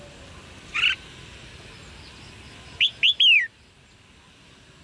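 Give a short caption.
Red-whiskered bulbul giving sharp chirping calls.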